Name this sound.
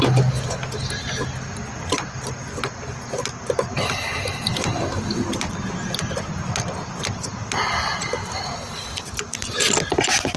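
hand tools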